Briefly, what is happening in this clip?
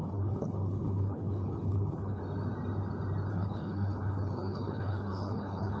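Steady low cooking noise from a pan of browned onions and spices with added liquid on a stove burner, with a low hum underneath.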